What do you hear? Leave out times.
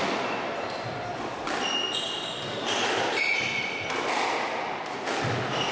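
Squash ball thudding against the walls and wooden floor of a squash court, struck again and again.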